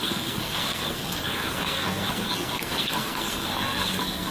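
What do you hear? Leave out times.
Chickens clucking faintly.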